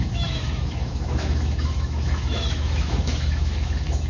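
Steady low background hum with a faint even hiss; no clear handling sounds stand out.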